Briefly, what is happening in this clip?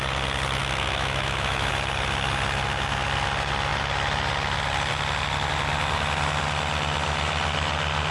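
Ford farm tractor engines working hard under load, pulling ploughs, as a steady low engine drone.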